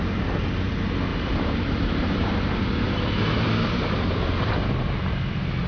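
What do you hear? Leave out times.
Motorcycle running through heavy city traffic, with engine, road and wind noise picked up by a camera on the moving bike.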